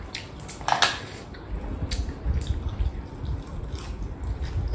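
Close-miked eating sounds: snails sucked from their shells with wet slurps and smacks, and small clicks of chewing and handling food, one louder slurp about half a second in.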